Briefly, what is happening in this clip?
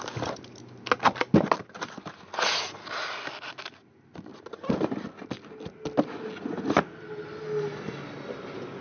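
Cardboard shipping case being handled and opened: scraping and rustling of cardboard, with repeated sharp knocks as the shrink-wrapped card boxes are lifted out and set down on a table.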